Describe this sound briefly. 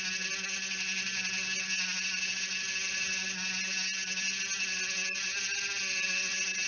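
Small handheld electric rotary tool running with a steady high whine, grinding a damaged solder pad on a circuit board clean so that it will make good contact again.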